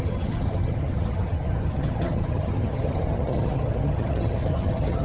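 CTA Green Line elevated rapid-transit train running along its tracks, heard from inside the car: a steady low rumble with a few faint clicks from the rails.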